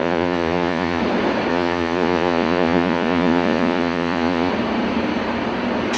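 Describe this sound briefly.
Electric passenger train passing on the tracks: a steady rolling rumble.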